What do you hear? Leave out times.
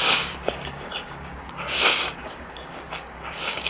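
Close-miked eating: chewing and slurping instant noodles, with chopsticks clicking against the dish.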